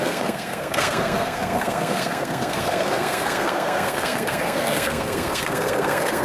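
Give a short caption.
Skateboard wheels rolling over concrete and rough asphalt, a loud, steady rolling noise with occasional sharp clacks of boards and trucks.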